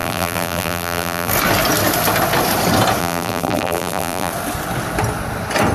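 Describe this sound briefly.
Caterpillar E120B hydraulic excavator's diesel engine running steadily under load.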